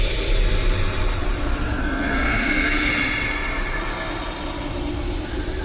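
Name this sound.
train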